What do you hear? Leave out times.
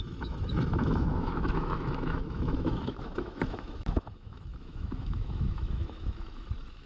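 Mountain bike riding down a rough dirt and rock trail: tyres crunching over the ground, the bike rattling and knocking over bumps in quick irregular hits, with wind rumbling on the microphone.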